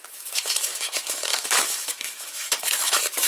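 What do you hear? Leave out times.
Hands tearing open a small taped cardboard box.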